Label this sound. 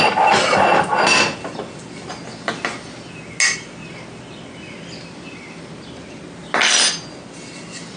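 hand plane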